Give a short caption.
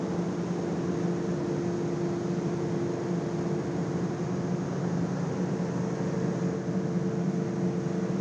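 Corn dryer machinery running: a loud, steady machine hum with a low drone and a higher tone over an even rushing noise.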